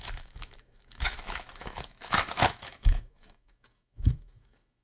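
A trading card pack wrapper being torn open and crinkled, in a handful of short rips and crackles, the loudest about one to three seconds in and another near four seconds.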